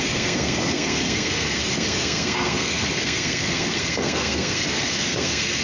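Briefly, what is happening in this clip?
Heavy rain falling in a thunderstorm.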